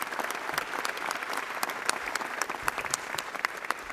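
Assembly members applauding in the chamber, a dense patter of many hands clapping that dies away near the end.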